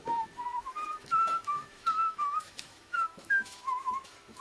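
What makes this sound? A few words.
whistling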